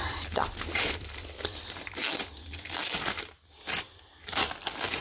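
Clear plastic wrapping around a rolled diamond-painting canvas crinkling and tearing in several short bursts as it is pulled open.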